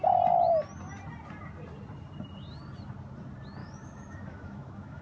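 A dove coos loudly, a short note followed by a held note, lasting about a second. Afterwards faint, high, rising-and-falling whistled chirps of another small bird come a few times.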